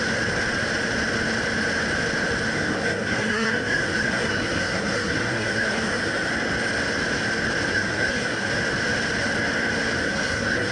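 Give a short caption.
A motorcycle cruising at a steady speed: wind rush and engine running together without change, with a steady high whistle over it.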